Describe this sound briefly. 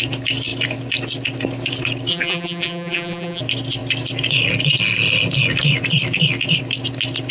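A cat licking paste treat from a squeeze tube held in a hand.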